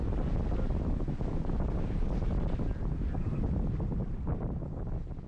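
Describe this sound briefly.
Wind buffeting the microphone over the rush of water along the hull of a sailboat heeled over and sailing upwind.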